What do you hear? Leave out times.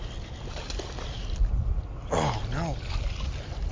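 A hooked largemouth bass splashing and thrashing at the surface by the bank as it is reeled in, over a steady rumble of wind on the microphone.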